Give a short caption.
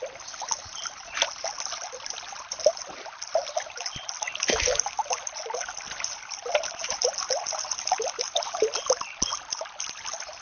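Ballpoint pen tip scratching across paper in quick short strokes, a dry hissing scratch that comes and goes as lashes and eyebrow hairs are inked.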